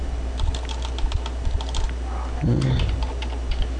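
Computer keyboard typing as a word is deleted and retyped in a spreadsheet cell: a run of quick key presses, a pause of under a second, then a second run. A steady low hum lies underneath.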